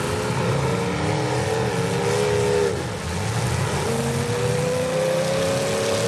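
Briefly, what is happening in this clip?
Several demolition derby cars' engines revving hard at once, their pitch swinging up and down constantly as the cars accelerate and push against each other.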